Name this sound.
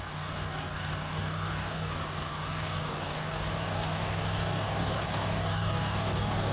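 SUV engine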